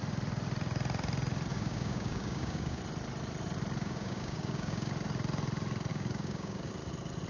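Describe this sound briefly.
Small engine of a stripped-down Murray riding mower converted into a race mower, running steadily as the mower is test-run.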